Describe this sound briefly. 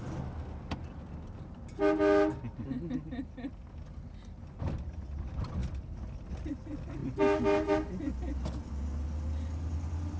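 The 1956 Buick Special's 322 cubic-inch Nailhead V8 running on the move, a low rumble heard from inside the cabin.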